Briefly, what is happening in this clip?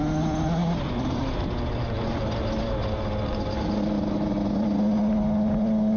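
Beta RR 50cc two-stroke enduro motorcycle engine running under way.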